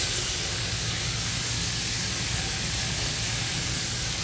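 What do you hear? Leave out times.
Steady low machine hum with a hiss of air from a running industrial fiber laser cutting machine.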